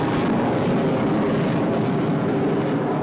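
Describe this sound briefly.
Loud, steady jet noise from an Avro Vulcan bomber's four Rolls-Royce Olympus turbojets as it flies past overhead.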